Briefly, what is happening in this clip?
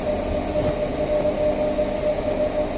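Permanent magnet synchronous motor running under inverter drive: a steady whine, with a faint thin high-pitched tone above it.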